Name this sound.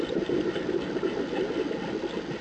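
scuba bubbles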